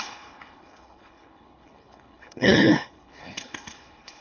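Paintball markers firing: a couple of sharp pops at the start and a short cluster of pops past the middle. About halfway through comes a loud burst of noise lasting about half a second, the loudest sound.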